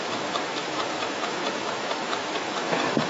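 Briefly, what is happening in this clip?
Mechanical wind-up kitchen timer ticking faintly and steadily.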